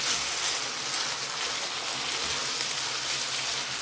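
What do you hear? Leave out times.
Diced potatoes and chopped onion frying in oil in a shallow tagine pan: a steady sizzle with fine crackle throughout.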